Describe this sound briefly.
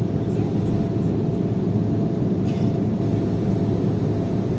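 Steady cabin noise of an Embraer E-175 jet in the climb, heard from a window seat: the deep, even rush of its GE CF34 turbofan engines and the airflow, with a thin steady whine running through it.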